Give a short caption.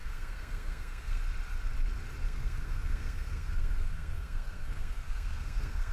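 Wind rushing over a bike-mounted action camera's microphone, with the hiss of bicycle tyres on wet asphalt, while riding a fixed-gear bicycle through rain-soaked streets.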